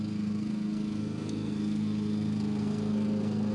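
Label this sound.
motor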